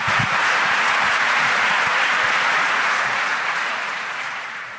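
Audience applauding steadily, then fading out over the last second or two.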